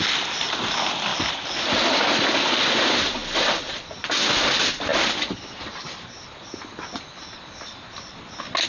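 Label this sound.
palm fronds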